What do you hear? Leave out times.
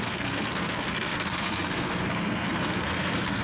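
A motorboat's engine running underway, heard from on board with a heavy rush of wind and water.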